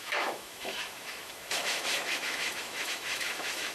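A sharp knock about a third of a second in, then from near the two-second mark a run of quick rubbing, scraping strokes: a paintbrush working paint onto the van's sheet-metal wall.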